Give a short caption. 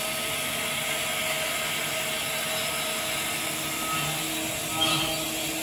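WIDIA WCE4 four-flute solid carbide end mill spinning at 9,550 rpm in a CNC machining centre, milling stainless steel.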